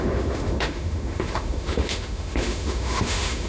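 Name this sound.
cat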